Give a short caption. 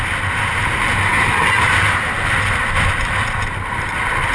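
Steady wind rushing over the microphone of a camera on a moving touring bicycle, with a low road rumble underneath.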